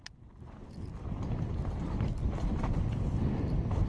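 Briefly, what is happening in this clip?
Kona Operator downhill mountain bike descending a dirt trail: wind rushing over the bar-mounted microphone, with tyre rumble and sharp rattling clicks from the bike.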